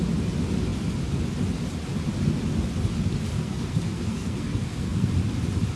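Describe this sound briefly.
Steady rain falling.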